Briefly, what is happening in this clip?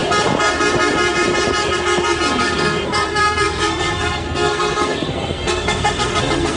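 Many car horns honking together without let-up, their overlapping tones mixed with sharp knocks.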